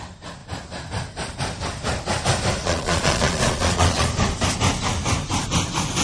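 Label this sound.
steam locomotive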